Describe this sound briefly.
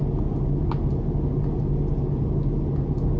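The 3.2-litre V6 of a 2003 Acura TL Type S idling warm at about 700 rpm, a steady, even low hum heard from inside the cabin.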